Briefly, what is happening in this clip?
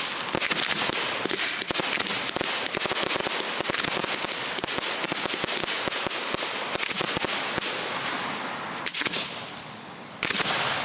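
1.3G display fireworks firing a dense, continuous barrage: many sharp reports and crackling bursts overlap.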